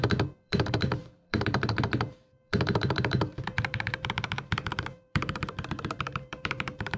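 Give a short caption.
Typing on a Mountain Everest 60 mechanical keyboard fitted with Linear 45 switches, its key presses dampened by a silicone base layer and two layers of foam.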